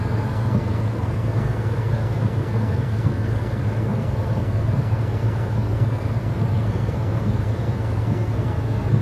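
Steady noise inside a car driving in heavy rain: a strong low engine and road hum with an even hiss of rain and water over it.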